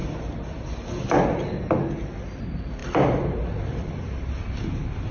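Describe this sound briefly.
Chef's knife chopping through a carrot onto a plastic cutting board.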